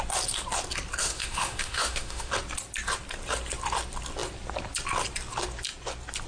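Close-miked chewing of raw salmon sashimi with salad greens: a steady stream of mouth clicks and smacks, several a second.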